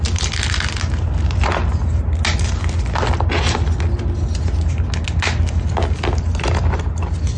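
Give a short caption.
Blocks of Ader gym chalk (magnesium carbonate) snapped and crumbled by hand.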